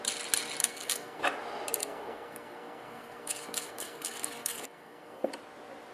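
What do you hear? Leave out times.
Small metal hardware handled by hand on a workbench: nuts, bolts and a wrench clicking and clinking against each other and against a 3D-printed plastic carriage.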